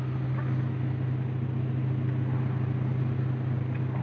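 A steady low hum with no other sound of note: the room's constant background drone.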